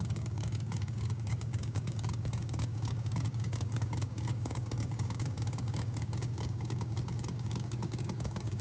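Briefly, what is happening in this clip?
Loud drag-race car engine idling steadily, with no big revs.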